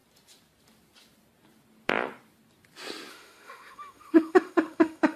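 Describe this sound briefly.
A loud sudden noise.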